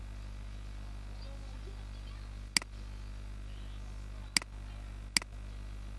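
Three sharp single clicks of a computer mouse, about two and a half, four and five seconds in, over a steady low electrical hum.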